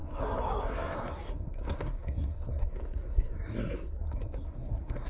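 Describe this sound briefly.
Handling noise as hands work a black fiber drop cable: a stretch of rustling and scraping.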